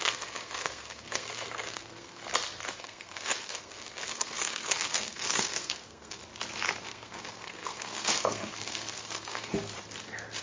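Clear plastic bag crinkling as it is pulled open and handled, a dense run of crackles that thins out over the last few seconds.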